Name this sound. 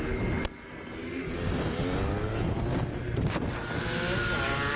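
dirt bike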